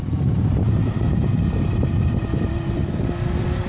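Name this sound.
diesel engine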